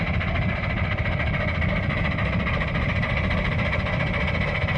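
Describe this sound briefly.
Oil-fired 9-inch-gauge live steam locomotive running under way with a full train: its exhaust barks steadily along with the running noise of the wheels on the track. A steady high tone runs over it throughout.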